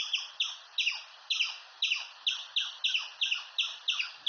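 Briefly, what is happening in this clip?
Squirrel calling.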